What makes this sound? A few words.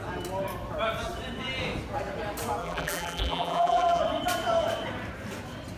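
scoring machine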